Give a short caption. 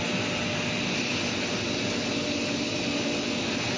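Whirlpool bathtub jets running steadily, the pump's hum under a constant rush of churning water.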